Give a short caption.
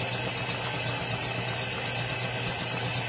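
Air compressor running steadily, a constant hum with a noisy hiss over it.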